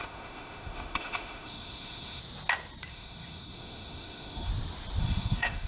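Two sharp cracks of a softball bat hitting pitched balls, about three seconds apart; the second is the louder.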